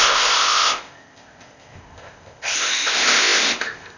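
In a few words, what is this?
power tool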